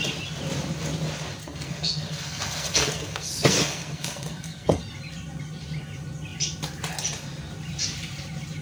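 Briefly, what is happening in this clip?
Raw lungs being handled and dropped into a large metal pot: irregular soft wet slaps and flaps, with a few sharper knocks.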